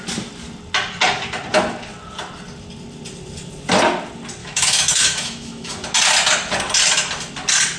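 Metal tool clinks, then several short runs of socket-wrench ratcheting from about five seconds in, as a stubborn carriage bolt is worked on the steel frame of a John Deere 175 riding mower.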